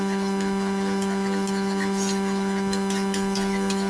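Steady low electrical hum, a mains-type buzz picked up in the recording, with a few faint scattered ticks.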